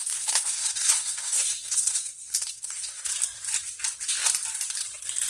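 Plastic wrapper of a Kracie Popin' Cookin' candy-kit packet crinkling as it is handled and cut open with scissors: a steady run of rustles and small crackles.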